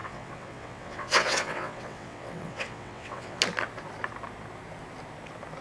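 A ball clattering in the plastic track of a tiered cat tower toy as a cat bats at it: several sharp clacks and short rattles, the loudest about one and a half seconds in.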